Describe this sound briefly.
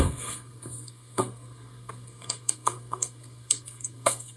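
Scattered soft clicks and taps of hands working cotton loops over the pegs of a potholder loom.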